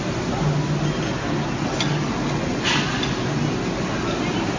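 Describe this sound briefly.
Busy restaurant dining room: a steady hubbub of many people talking.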